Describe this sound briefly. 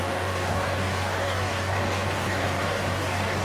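Farm tractor engine running steadily at constant speed, heard from the operator's seat. A deep, even drone carries a steady whine above it.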